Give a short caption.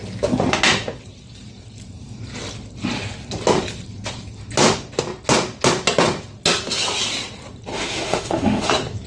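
A spoon stirring goulash of macaroni, corn and tomato sauce in a large aluminium stockpot, knocking and scraping against the pot in an irregular run of clanks.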